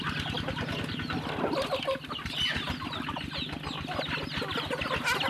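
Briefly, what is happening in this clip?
Chickens clucking and chicks peeping continuously, many short, quick, falling chirps over lower clucks, with scattered sharp taps as the flock feeds.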